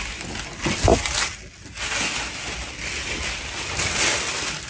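Tissue-paper sewing pattern pieces rustling and crinkling as they are handled and folded by hand, with one short sharp thump about a second in.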